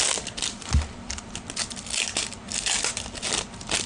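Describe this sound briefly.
Trading-card pack wrappers being torn open and crinkled by hand, in quick irregular crisp bursts.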